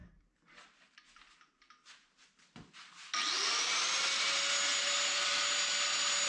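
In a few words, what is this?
angle grinder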